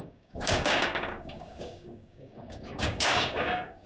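Foosball table in hard play: a sharp, loud bang about a second in and a second bang about two and a half seconds later, each ringing briefly through the table. Lighter clicks of the ball, rods and figures run between them.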